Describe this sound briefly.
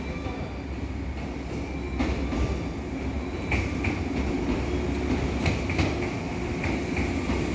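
A train running through a station.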